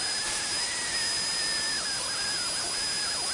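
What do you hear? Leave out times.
Flex-shaft rotary tool running with a small bit held against wood, carving detail.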